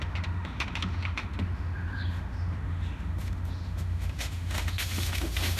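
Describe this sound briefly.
Mentos-and-Fanta soda geyser: a 2-litre bottle of Fanta fizzing as it spouts foam.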